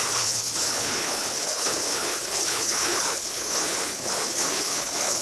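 Strong jet of water from a hose-end spray gun, its soap canister removed, hitting a pickup truck's body and bed in a steady spray and splatter as the suds are rinsed off.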